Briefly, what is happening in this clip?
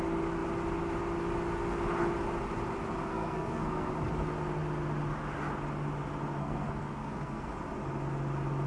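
The Aston Martin V12 Vantage S's naturally aspirated V12 running at part throttle on the move, with road and wind noise.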